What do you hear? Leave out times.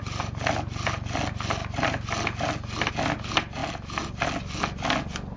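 Bow drill friction fire-making.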